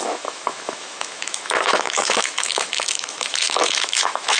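Thin plastic bag crinkling and rustling in irregular bursts as it is handled and opened. The bursts are sparse at first and come thick and fast after about a second and a half.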